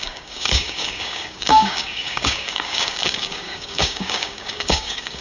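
A long-handled digging hoe chopping into soil and roots to dig out a bamboo shoot: five sharp strikes about a second apart, the second ringing briefly, with leaf litter rustling between.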